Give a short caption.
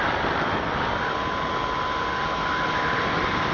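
Bixler RC plane's electric motor and propeller heard from its onboard camera: a whine that steps up and down in pitch as the throttle changes, over a steady rush of wind.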